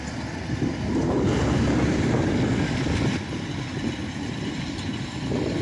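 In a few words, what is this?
combine harvester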